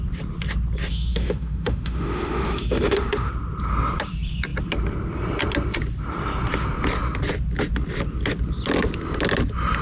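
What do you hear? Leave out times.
Small clicks and creaks of plastic plumbing being handled: clear vinyl tubing worked onto a PVC fitting and a threaded plastic coupling turned by hand.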